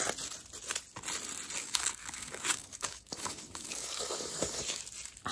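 Plastic shrink wrap on a book crinkling and tearing as it is handled and peeled open: faint, irregular crackles.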